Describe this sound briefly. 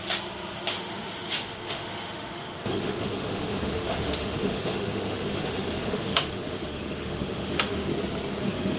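Cooking sounds at a stove: a few light knocks and clinks of pots and lids.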